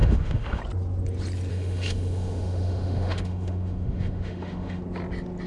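Wind buffeting the microphone for the first second, then a steady low mechanical hum.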